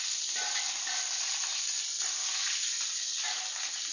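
Hot oil sizzling steadily in a kadhai as green chillies fry with browned garlic and panch phoron, with a metal spoon stirring through it and one brief click about two seconds in.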